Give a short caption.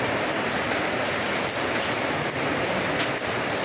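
Steady rain falling on wet paving blocks: an even, constant hiss with scattered drop splashes.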